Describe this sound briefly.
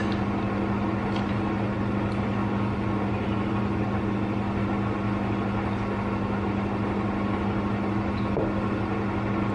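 Steady mechanical hum of a running household appliance.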